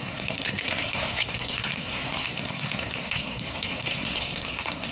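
Fresh banana leaves crinkling and crackling as they are folded by hand into a packet, a dense run of sharp, irregular clicks.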